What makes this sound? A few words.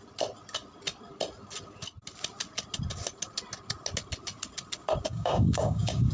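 mortar and pestle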